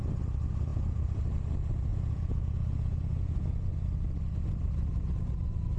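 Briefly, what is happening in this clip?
Motorcycle engine running steadily under way.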